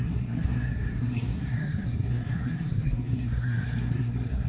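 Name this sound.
marker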